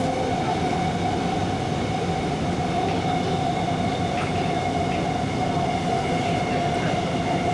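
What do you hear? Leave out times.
Inside an SMRT R151 Alstom Movia metro car running at speed: a steady rumble of wheels on rail with a held whine from the Alstom MITRAC traction equipment.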